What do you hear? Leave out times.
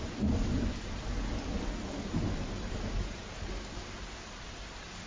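Steady rain with low rolls of thunder.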